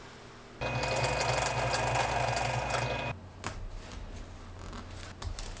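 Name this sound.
power tool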